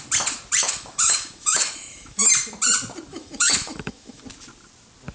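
A dog chewing a plush squeaky toy, squeezing out short squeaks about twice a second. The squeaking stops a little past halfway.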